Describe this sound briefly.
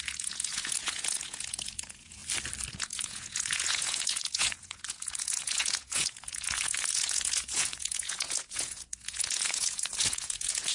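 Clear slime full of tiny plastic duck charms being stretched and squeezed by hand: a dense run of crackles and clicks, coming in louder spells with short quieter gaps between.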